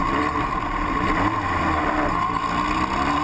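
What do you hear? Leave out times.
Racing motorcycle engines idling and being blipped in a pit lane, heard close up from on board one bike.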